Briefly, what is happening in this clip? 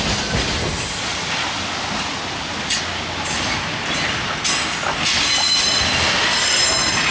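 Freight train of container wagons rolling past.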